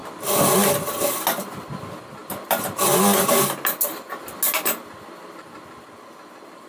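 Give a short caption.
Cotton blouse fabric rustling as it is folded and handled on a sewing table, in two irregular spells.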